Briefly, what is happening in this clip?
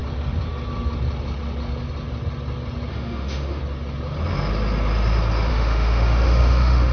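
2003 Freightliner FL80 dump truck's diesel engine running steadily.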